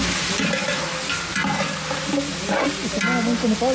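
Smoked duck and onions sizzling as they fry in a large metal pot while a long utensil stirs them. The steady sizzle is broken by sharp knocks and scrapes against the pot roughly every second.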